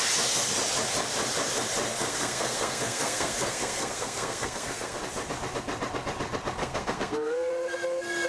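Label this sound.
steam locomotive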